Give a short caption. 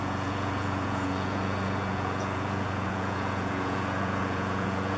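A motor running at a steady speed, an even low hum that does not change.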